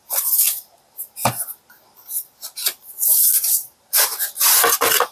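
Hands handling a Blu-ray box set, fingers rubbing and sliding over its slipcase in short scratchy bursts. There is a soft knock about one and a half seconds in, and the loudest stretch of rubbing with low knocks comes near the end.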